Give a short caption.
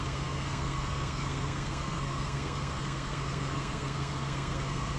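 Helicopter engine and rotors running steadily: a loud, constant drone with a strong low hum that does not change.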